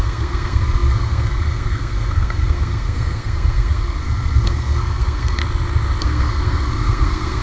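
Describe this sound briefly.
Wind buffeting the microphone of a camera on a moving motorcycle, with a faint steady engine hum underneath.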